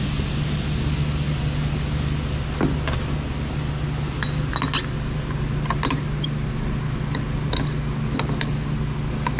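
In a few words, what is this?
metal tools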